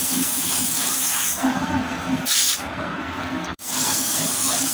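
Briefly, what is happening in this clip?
Gravity-feed paint spray gun hissing steadily as compressed air atomises paint onto a car's rear quarter panel, with a steady low hum underneath.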